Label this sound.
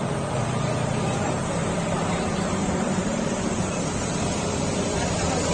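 bus engine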